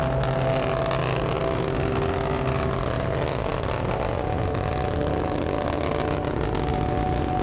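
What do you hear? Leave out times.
Antares rocket's first-stage engines heard from miles away during liftoff and ascent: a loud, continuous rumbling roar with crackle running through it.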